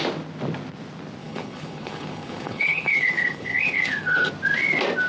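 A person whistling a tune, a single clear note line wandering up and down in pitch, starting about halfway in.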